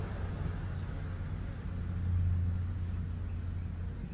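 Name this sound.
vehicle engine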